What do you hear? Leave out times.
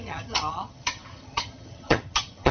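Butcher's cleaver chopping goat meat on a thick wooden chopping block.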